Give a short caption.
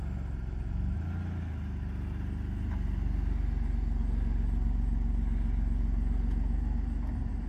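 2006 Ford Freestyle's 3.0-litre V6 engine running.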